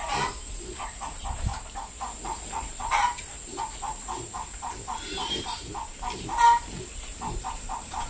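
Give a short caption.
A chicken clucking in long, rapid runs of short clucks.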